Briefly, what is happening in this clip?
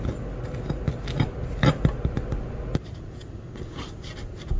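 A metal spoon clicking and scraping lightly against a baking pan and the crust of baked pull-apart bread rolls as butter is spread over them.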